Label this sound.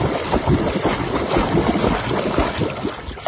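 water splashing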